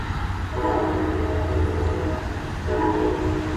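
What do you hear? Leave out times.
Locomotive air horn sounding a series of chord blasts.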